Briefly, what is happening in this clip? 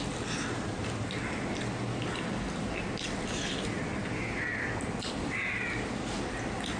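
Eating by hand: fingers squishing rice into a thin sour curry on a stainless-steel plate, with a few light clicks against the plate, and soft chewing.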